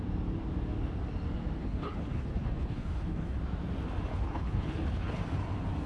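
Steady low rumble of motor vehicle engines and traffic, with a brief high tone about one and a half seconds in.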